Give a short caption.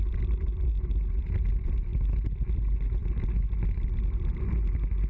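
Loud, constant wind rumble buffeting a mountain-bike action camera's microphone, mixed with the rattle and crunch of the bike's tyres and frame over a rough gravel and dirt trail on a fast descent.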